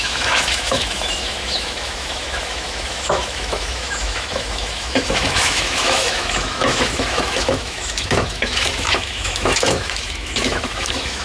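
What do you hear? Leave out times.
Chicken pieces and whole spices sizzling in oil in a stainless steel pot, with a wooden spatula scraping and knocking against the pot at irregular moments as they are stirred.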